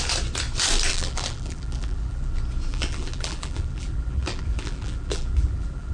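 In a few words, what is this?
card pack wrapper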